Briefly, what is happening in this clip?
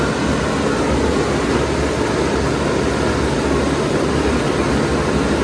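1996 Bard 3-ton wall-hung heat pump running steadily in cooling mode: a constant low hum from the compressor under the even rush of the condenser fan.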